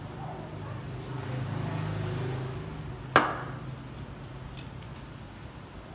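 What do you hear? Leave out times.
Plastic and metal parts of a disassembled Nokia 1280 phone being handled on a rubber work mat.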